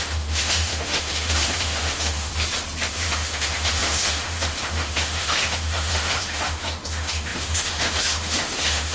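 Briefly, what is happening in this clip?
Cotton de Tulear puppies scampering and playing: many small, irregular clicks and scratches of claws and paws on tiles, newspaper and blanket, over a steady low hum.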